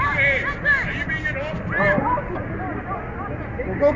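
Several faint shouted calls from players and spectators across an open soccer field, mostly in the first two seconds, over a steady low background hum.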